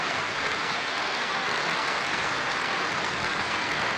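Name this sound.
applause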